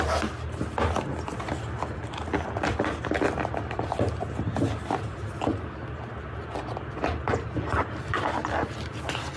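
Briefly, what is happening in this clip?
Irregular light clicks and knocks of objects being handled.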